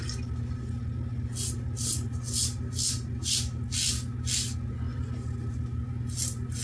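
Razor blade scraping through lathered stubble on the neck: a run of short rasping strokes, about two a second, then a few more near the end, over a steady low hum.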